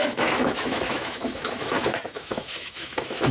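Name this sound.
paper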